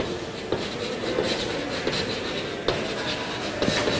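Chalk writing on a blackboard: faint scratching strokes with a few sharper taps as the chalk meets the board.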